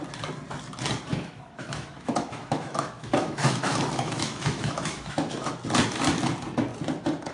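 Plastic sport stacking cups clattering in a rapid, irregular run of clicks and knocks as they are stacked up and down on a stacking mat.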